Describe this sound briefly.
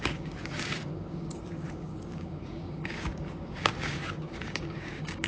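Scattered light clicks, taps and scrapes from raw tuna steaks being handled in a thin black plastic food container, with marinade poured over them from a stainless steel bowl and the fish pressed down by hand. A low steady hum sits underneath.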